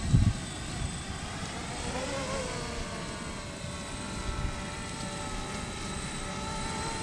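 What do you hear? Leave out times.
Quadcopter drone's propellers buzzing, the pitch rising and falling as it speeds up and turns.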